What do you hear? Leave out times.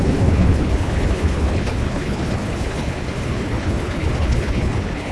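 Heavy rain falling steadily.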